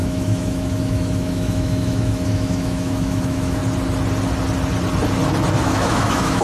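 A steady low machine hum with a constant drone, and a short scratchy noise with a sharp tick near the end.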